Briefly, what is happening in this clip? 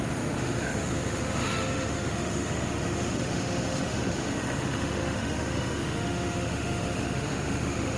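An engine idling steadily, a low even hum throughout.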